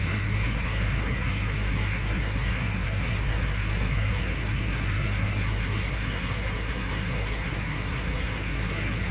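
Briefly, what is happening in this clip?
HMMWV M998A1's 6.2-litre V8 diesel engine idling steadily, heard up close from the open engine bay.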